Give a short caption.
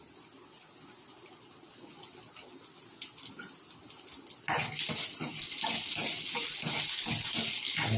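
Sliced onions, garlic, ginger and chillies frying in coconut oil in a steel kadai, a faint sizzle with occasional pops.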